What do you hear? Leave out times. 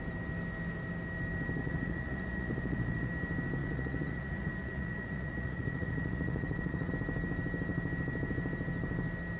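Tour helicopter in steady cruise, heard from inside the cabin: a constant high whine over a dense low drone of engine and rotor.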